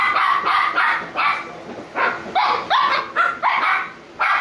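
Shiba Inu puppy barking in quick runs of short barks, about three a second, with brief pauses between the runs; some barks rise in pitch.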